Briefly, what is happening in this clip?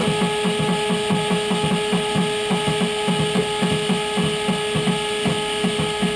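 Stepper motors of a homemade four-axis hot-wire foam cutter driving the axes through a cut.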